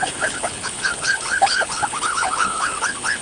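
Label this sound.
puppy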